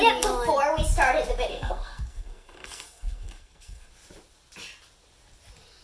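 A child's voice with no clear words for about the first two seconds. After it come dull low thuds and faint rustling and clicks as pillows are handled and stacked on an inflatable mat.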